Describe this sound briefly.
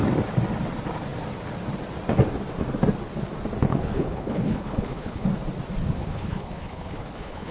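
Rain falling steadily, with thunder rumbling underneath.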